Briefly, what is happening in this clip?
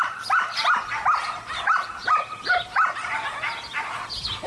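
Several dogs barking and yipping at each other between two neighbouring yards, the evening back-and-forth that the breeder calls the dogs talking.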